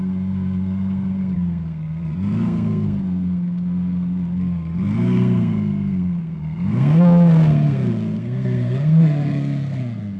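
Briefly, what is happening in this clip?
Lamborghini Aventador Roadster's V12 with a custom aftermarket exhaust, idling and repeatedly blipped: short sharp revs that climb and fall back quickly, with a steady idle between them.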